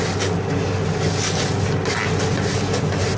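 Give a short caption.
Hands kneading crumbly chhena (fresh curd cheese) on a plate, working it into a smooth dough.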